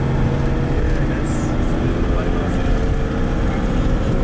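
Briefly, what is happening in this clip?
Minibus engine running and road noise as heard from inside the cabin while driving, a steady low drone.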